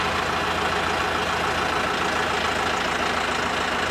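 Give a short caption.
Mahindra 8560 tractor's diesel engine running hard while its front loader lifts against a chained load cell.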